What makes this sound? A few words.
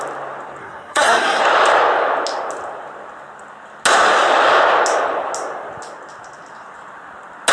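pistol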